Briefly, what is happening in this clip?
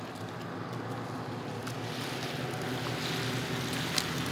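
Pickup truck driving slowly past on wet pavement.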